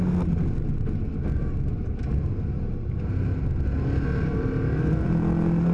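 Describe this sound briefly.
Rally car engine heard from inside the cabin under hard driving, its note repeatedly rising as it revs up and dropping back at each gear change or lift, over a steady rumble of tyres on gravel.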